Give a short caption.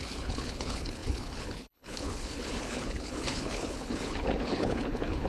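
Wind buffeting the microphone over the rumble of a Sonder Camino Ti gravel bike's tyres on a rough track, with scattered small knocks and rattles from the bumps.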